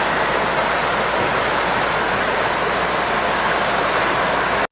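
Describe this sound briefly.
Steady rush of a shallow, fast-flowing river.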